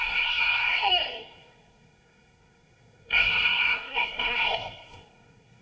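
A voice shouting long drawn-out drill words of command, each held on one high note and dropping away at the end: one at the start and a second about three seconds in.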